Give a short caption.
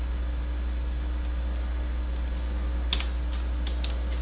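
Computer keyboard typing: scattered single keystrokes.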